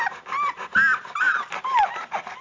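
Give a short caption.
Young puppies squealing and whimpering in many short, high, rising-and-falling squeaks in quick succession.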